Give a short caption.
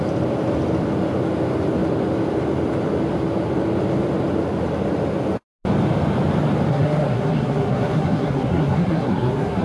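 Steady engine and road noise inside a moving tour coach, a low even drone with a faint hum.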